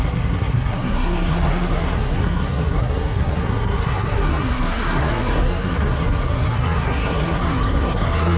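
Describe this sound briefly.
Wind rushing over the microphone and road noise while riding an Aprilia SR150 scooter at steady speed.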